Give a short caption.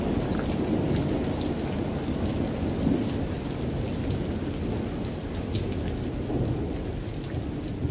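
Thunderstorm: heavy rain pattering with a deep rolling rumble of thunder.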